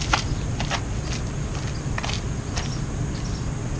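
Footsteps on asphalt, light ticks about two a second that stop after about three seconds, over a low steady rumble of wind on the microphone.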